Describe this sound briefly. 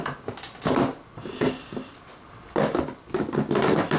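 Bottles and containers being handled and set down on a work surface.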